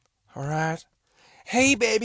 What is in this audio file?
Speech > Solo speech
Surfer dude - kit - Flirty (kit) 1
Subject : Recording my friend going by OMAT in his van, for a Surfer like voice pack. Date YMD : 2025 August 06 Location : At “Vue de tout Albi” in a van, Albi 81000 Tarn Occitanie France. Shure SM57 with a A2WS windshield. Weather : Sunny and hot, a little windy. Processing : Trimmed, some gain adjustment, tried not to mess too much with it recording to recording. Done in Audacity. Some fade in/out if a one-shot. Notes : Tips : Script : "Hey baby girl… you just bring the whole vibe up a notch, y’know?" "You’re like… sunshine, not gonna lie." "You got eyes like the ocean, and I get lost in 'em." "Wanna go watch the sunset or just vibe next to it together?" "You walk in, and it’s like the playlist just hits better."